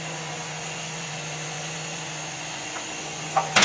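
Small indoor RC helicopter's electric rotor motor whirring steadily in a hover. Near the end the motor sound cuts off with a sudden clatter as the helicopter crashes.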